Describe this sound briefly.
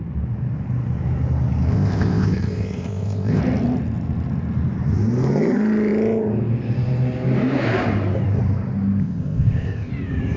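Modified cars' engines revving as they drive past one after another, the pitch rising and falling with each blip of the throttle.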